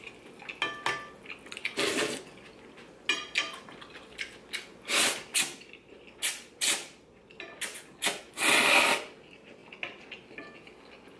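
A person slurping ramen noodles in several short, noisy pulls, the longest about nine seconds in, with light clinks of utensils against the bowl between them.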